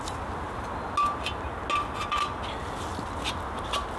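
Light metallic clinks: a handful of sharp taps, each with a short ring, loudest a little over a second in and twice around two seconds in, from thin metal camping-stove parts knocking together as they are handled.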